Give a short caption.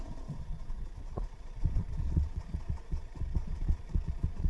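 KTM 300 XC-W two-stroke single-cylinder dirt bike riding a rough trail, its engine note rising and falling under heavy wind buffeting and the clatter of the bike over rocks and roots.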